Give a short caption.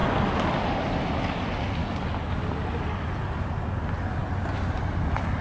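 City street traffic passing, a steady rush of tyres and engines, with a low wind rumble on the microphone.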